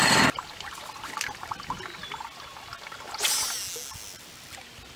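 A loud rush of noise cuts off about half a second in. Then faint water lapping and ticking against the boat hull, and a little over three seconds in a fishing cast: a short whirring swish as line runs off the reel.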